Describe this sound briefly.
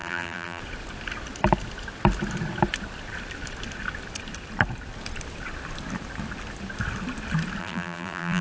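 Muffled water noise picked up underwater through a camera housing.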